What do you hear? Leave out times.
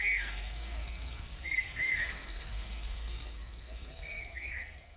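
Roosters and other birds calling.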